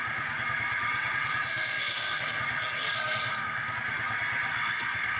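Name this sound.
grinding wheel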